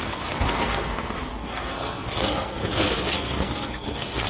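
Nylon tent fabric rustling and crinkling as it is pulled and adjusted over a small dome tent, swelling a few times, with several short knocks and clicks from handling.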